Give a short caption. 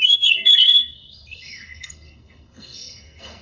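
A caged anis macan (chestnut-backed thrush) singing.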